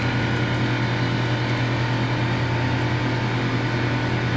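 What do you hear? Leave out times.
Steady, loud machine hum with a strong low tone.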